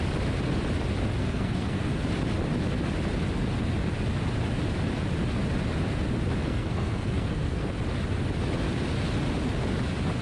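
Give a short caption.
Steady rush of wind and road noise from a car driving at highway speed, with heavy wind noise on the microphone.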